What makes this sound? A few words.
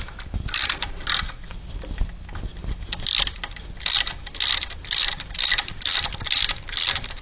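ratchet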